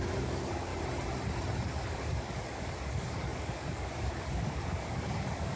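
Whitewater rapids of Duchesnay Creek rushing steadily, with a low, uneven rumble underneath.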